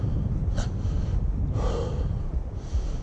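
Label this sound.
breathing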